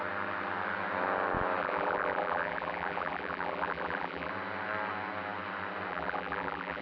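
FPV drone's electric motors and propellers whining steadily, swelling louder for about a second as the throttle comes up about one and a half seconds in.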